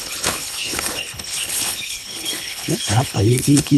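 A short-handled hand hoe chopping into moist soil among weeds: a few soft, separate strikes in the first couple of seconds. A faint voice comes in near the end.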